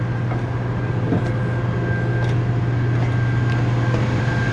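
Rescue truck running at idle: a steady low hum with a thin high whine over it, growing slightly louder, with a few faint light knocks.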